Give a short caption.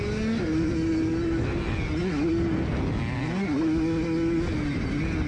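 1982 Yamaha YZ100's two-stroke single-cylinder engine being raced, its pitch rising and falling continuously as the throttle is opened and shut through the course.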